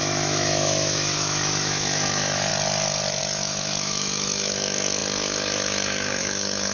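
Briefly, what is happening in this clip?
Small engine-driven water pump running steadily at constant speed, pumping water out of a pond through a large hose.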